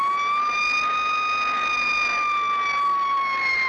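Great Western Railway automatic train control siren sounding in a steam locomotive cab: one loud, steady note that sags slightly in pitch and cuts off suddenly near the end. It is the warning that the signals are at danger, given as the train passes the track ramp, ahead of the system bringing the train to a standstill.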